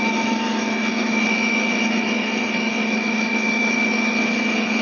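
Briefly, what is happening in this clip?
Helicopter engine and rotor heard from inside the passenger cabin during lift-off.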